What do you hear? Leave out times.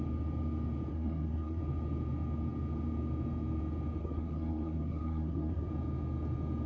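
Cabin noise of a Boeing 737-800 climbing out, heard over the wing: the steady, loud roar of its CFM56-7B jet engines and the airflow, with a steady high whine running through it.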